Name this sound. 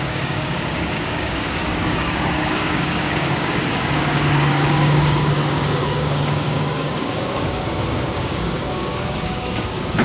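tractor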